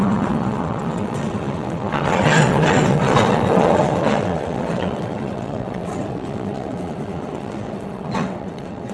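Freight cars (covered hoppers and tank cars) rolling slowly through the yard, with a cluster of wheel clacks and knocks over the rail joints about two to four seconds in and one more clack near the end. A steady engine hum fades out in the first second.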